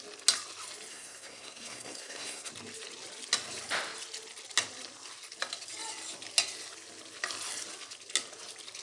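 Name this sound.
frying food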